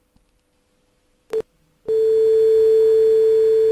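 Steady pure tone from a virtual-lab resonance-tube simulation, sounding as the raised tube's air column comes into resonance with the 320 Hz tuning fork. A short blip about one and a half seconds in, then the loud tone sets in about two seconds in and holds.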